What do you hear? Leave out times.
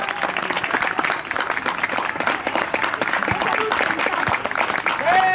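Applause: a group clapping steadily.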